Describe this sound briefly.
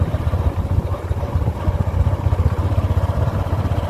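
Motorcycle engine running steadily while the bike is ridden along a rough track.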